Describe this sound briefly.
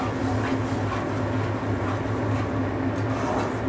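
Flat spatula stirring and scraping poppy-seed and green-chilli paste frying in mustard oil in a kadai, with a series of faint scrapes over a steady low hum.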